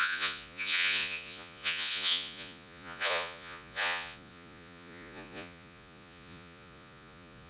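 Clear blue slime squeezed and pressed between the hands, giving a quick run of sharp wet pops and crackles as trapped air bursts, which stops about four seconds in.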